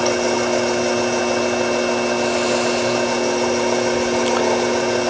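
Sherline vertical mill's spindle motor running steadily at high speed: an even hum with a faint high whine, as a small center drill is fed slowly and dry into aluminum.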